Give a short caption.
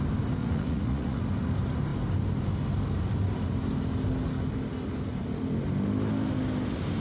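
Daihatsu Ayla's 1.0-litre three-cylinder engine and tyre noise heard inside the car's cabin while driving, the engine pitch rising and falling with speed.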